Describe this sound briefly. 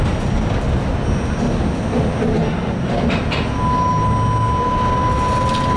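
Tatra T3 tram running, heard from inside the passenger saloon: a steady low rumble of wheels on the rails.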